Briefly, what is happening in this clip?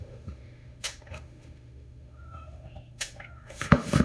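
Light handling sounds of a plastic miniature and a small plastic bottle of Insta-Set glue accelerator being picked up and worked with: a few short, sharp clicks spread out.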